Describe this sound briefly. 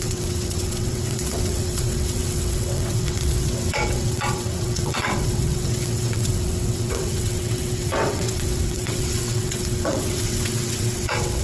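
Raw chicken drumsticks sizzling on a hot gas grill grate.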